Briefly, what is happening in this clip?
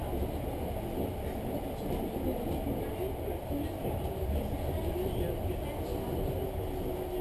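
Cabin noise of an elevated transit train in motion: a steady low rumble of the running gear with a faint motor whine that shifts in pitch.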